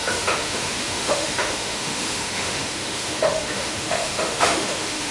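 Steady background hiss with a few short, faint clicks and knocks scattered through it, the sharpest about four and a half seconds in.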